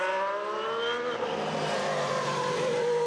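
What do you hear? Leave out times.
Ferrari SF71H Formula 1 car's 1.6-litre turbocharged hybrid V6 (Ferrari 062 EVO) running on track. The engine note climbs and drops repeatedly through quick gear changes.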